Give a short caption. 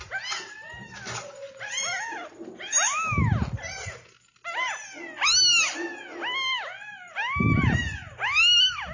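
Newborn tabby kittens mewing, one short high cry after another in quick succession, each rising and falling in pitch. A few thumps of handling come in among the cries.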